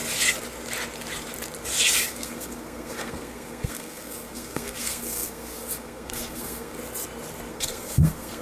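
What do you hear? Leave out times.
Silicone spatula scraping and stirring flour and dough in a glass bowl, soft and faint.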